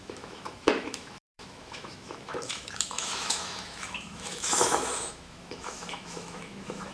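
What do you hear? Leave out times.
Close-miked mukbang eating sounds: wet chewing and lip-smacking on soft meatballs (bakso) and rice vermicelli in spicy broth, with a few longer slurps of the noodles.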